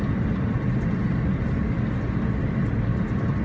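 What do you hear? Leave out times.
Steady cabin noise of an Airbus A350 on final approach: an even, low rumble of its Rolls-Royce Trent XWB engines and the airflow, with a faint steady tone above it.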